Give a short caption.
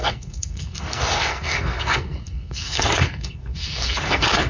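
Zipper of a fabric pencil pouch being pulled and the pouch and its contents handled, in a string of short scratchy strokes with a few sharper clicks.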